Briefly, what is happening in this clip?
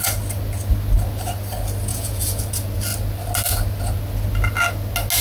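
A few scattered sharp clicks and taps from laser printer parts being handled during repair.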